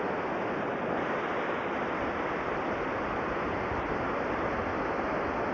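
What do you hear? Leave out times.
Whitewater rapids rushing steadily: a continuous, even noise of churning water that holds at the same level throughout.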